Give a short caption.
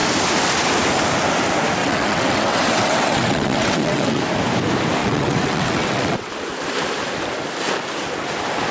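Surf washing and breaking against the jetty rocks, with wind buffeting the microphone.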